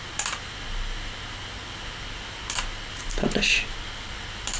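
A few sharp computer mouse clicks spaced apart, two of them close together near the middle.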